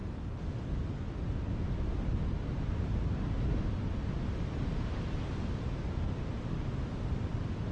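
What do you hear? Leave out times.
Sea surf breaking and washing against rocky shore, a steady rushing roar that swells with each wave, with wind buffeting the microphone as a low rumble.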